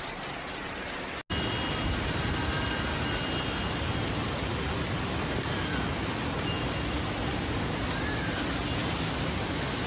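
Heavy rain and wind making a steady rushing noise. About one and a half seconds in it cuts to a louder, deeper rush of wind-driven rain.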